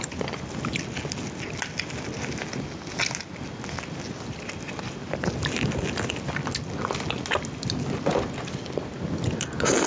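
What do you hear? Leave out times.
Close-miked eating of mala crayfish: shells cracking and snapping as gloved hands pull them apart, with wet chewing between the cracks.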